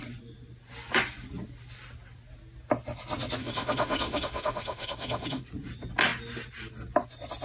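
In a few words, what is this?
oil pastel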